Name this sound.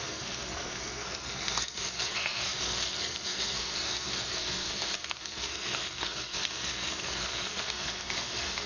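frying meat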